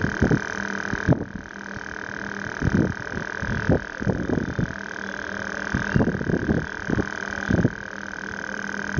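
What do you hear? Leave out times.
Handling noise on a handheld compact camera's built-in microphone: irregular dull thumps and rubs from fingers on the camera and lens cap, over a steady high-pitched hum.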